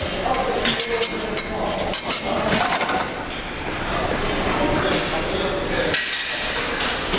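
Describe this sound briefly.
Weight-room clatter: frequent, irregular metallic clanks and clinks of weight plates and machines, with voices talking in the background.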